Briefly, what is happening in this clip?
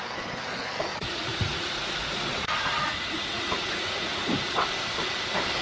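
Sliding table saw running without cutting, a steady machine whine and hiss, with a few sharp knocks as a thick wooden board is laid on the saw table and lined up.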